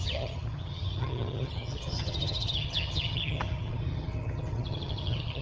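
Several songbirds chirping and singing, with a rapid trill about two seconds in and a few falling whistled notes after it, over a steady low background rumble.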